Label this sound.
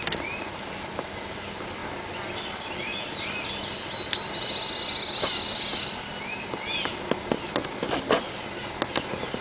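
insects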